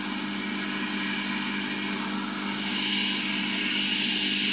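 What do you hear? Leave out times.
GAAHLERI Swallowtail trigger-type airbrush, fitted with a fan-pattern air cap and a 0.5 mm nozzle, spraying black paint in four bursts of hiss.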